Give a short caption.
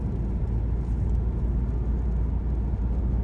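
Steady low rumble of a car driving along a highway, engine and road noise heard from inside the car.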